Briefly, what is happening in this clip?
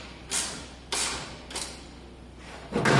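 Hard knocks and clunks from working on a flat tube fender.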